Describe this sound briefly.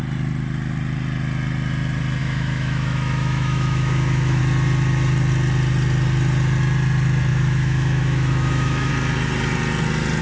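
Agria 9600 tracked remote-controlled slope mower's petrol engine running steadily.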